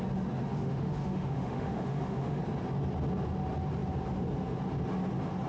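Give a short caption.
TECO Line streetcar running along its track, heard from inside the car: a steady rumble with a constant low hum.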